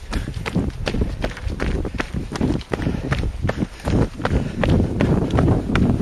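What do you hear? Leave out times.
Running footsteps on a dirt trail, a quick steady rhythm of footfalls close to a handheld camera carried by the runner, with low rumble from the camera being jostled.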